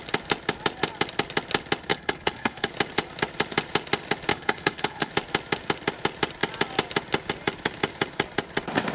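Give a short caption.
Railroad motorcar (speeder) engines idling.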